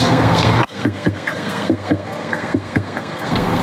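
A steady low hum that cuts off abruptly about a second in, followed by scattered light knocks and clicks.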